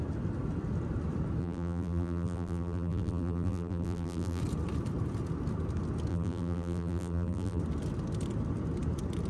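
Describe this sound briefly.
Steady low roar of an Airbus A320 cabin in flight, engines and airflow. A plastic snack packet crinkles now and then as it is opened.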